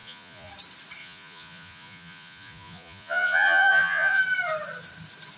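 A rooster crowing once, about three seconds in: a single call of under two seconds that drops in pitch at its end.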